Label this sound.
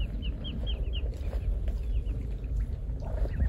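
duckling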